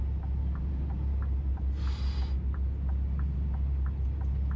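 Scania truck's diesel engine droning steadily under load as it climbs a slippery snow-covered hill, heard inside the cab. The hazard-light flasher ticks evenly about three times a second, and there is a brief hiss about one and a half seconds in.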